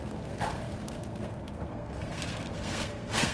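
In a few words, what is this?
plastic bag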